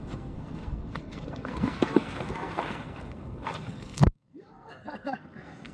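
Water splashing and sloshing around a person wading in a shallow river, with a few sharp knocks. The sound cuts out abruptly for a moment about four seconds in.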